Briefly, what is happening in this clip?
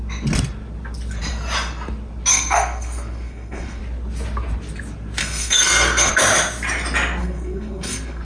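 Dishes and utensils clinking in three short bouts, over a steady low hum.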